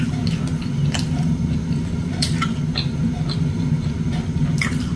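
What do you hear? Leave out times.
Close-up chewing of pizza crust dipped in sauce: scattered wet mouth clicks and smacks.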